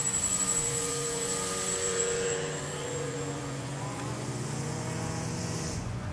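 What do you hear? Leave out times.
Motor and propeller of a large radio-controlled P-47 Thunderbolt warbird model droning in flight, the pitch wavering as the throttle and distance change.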